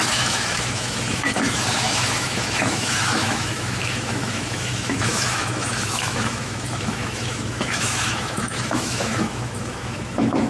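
Chicken in yogurt gravy sizzling in a pot while a wooden spatula stirs it, with a steady hiss and scattered scrapes and knocks of the spatula against the pot.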